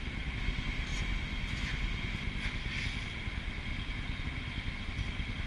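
Steady background hum in the shop with a few faint knocks and scuffs as a large tractor tire is rolled and handled on a concrete floor.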